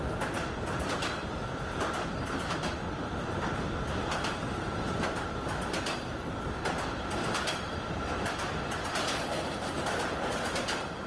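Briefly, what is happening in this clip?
Passenger train wheels clicking over rail joints, heard from a carriage window while the train runs through a tunnel and out into the open.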